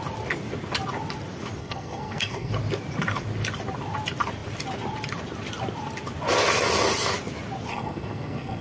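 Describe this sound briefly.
Close eating sounds of a person eating water-soaked fermented rice with fried potato by hand: quiet chewing with many small wet mouth clicks and smacks.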